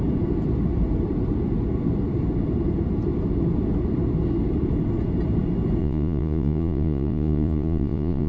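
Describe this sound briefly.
Cabin noise of a Boeing 737-800 taxiing, heard from inside the cabin: its CFM56-7B jet engines at taxi power and the rolling airliner make a steady low rumble, with a faint steady high whine above it.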